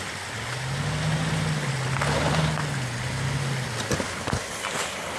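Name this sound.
SUV engine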